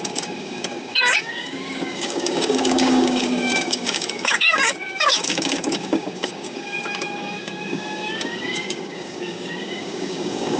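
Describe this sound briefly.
Vinyl wrap film being squeegeed and pressed onto a car door by hand, pushing the air out from under it.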